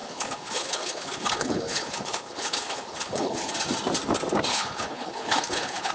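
Rapid clicking, knocking and clattering of gas grill parts being handled, with a few louder bursts of rattling.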